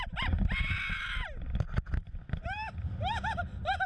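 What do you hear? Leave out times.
A man screaming and yelling in fright again and again while dangling on a bungee cord. A heavy low wind rumble on a head-mounted camera's microphone runs under the voice.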